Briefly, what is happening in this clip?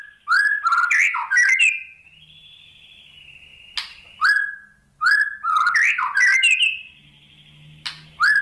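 White-rumped shama singing.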